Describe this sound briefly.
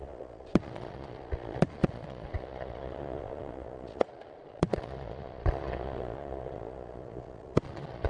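Aerial firework shells bursting in a display.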